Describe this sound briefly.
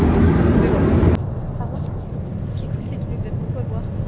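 Airliner cabin noise in flight.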